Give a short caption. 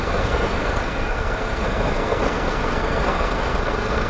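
BMW G310GS single-cylinder motorcycle engine running steadily while riding over a rough, stony gravel track, mixed with tyre and wind noise.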